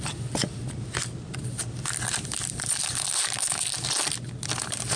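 A trading card pack wrapper being torn open and crinkled by gloved hands: scattered crinkles, then a denser tearing crackle lasting about two seconds in the middle.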